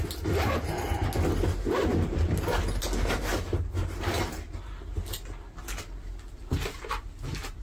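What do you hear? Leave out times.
Irregular clicks and rustling from hands fitting a battery into a handheld device.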